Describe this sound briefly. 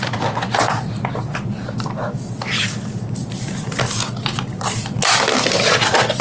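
Paper packaging rustling and crinkling as a tablet is lifted out of its box and slid from its paper wrapper, with scattered light taps and clicks.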